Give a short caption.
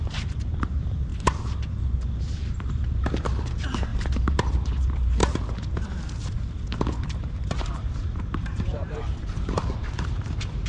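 Tennis balls being struck by racquets and bouncing on a hard court during doubles rallies.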